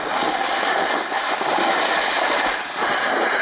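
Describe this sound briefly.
Snowboard edge scraping and chattering over hard-packed, crusty snow, swelling and easing with each turn, mixed with wind rushing over the microphone.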